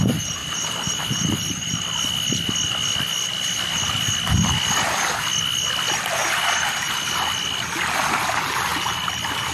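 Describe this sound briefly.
Night insects trilling steadily, one high continuous trill and a faster pulsing chirp above it.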